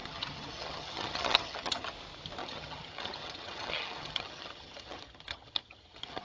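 Rain falling, a steady patter with scattered drops ticking, growing quieter in the second half.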